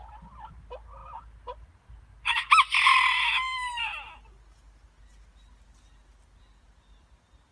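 Chickens clucking softly, then a rooster crows once, loudly, for about two seconds starting about two and a half seconds in, the crow ending in a drawn-out falling note.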